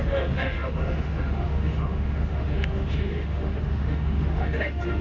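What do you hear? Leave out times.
Coach bus engine and road noise heard inside the cabin: a steady drone with a low rumble beneath.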